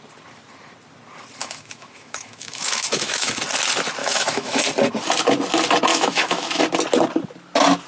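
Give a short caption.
Hands squeezing and kneading slime: a dense stream of quick sticky crackles and pops.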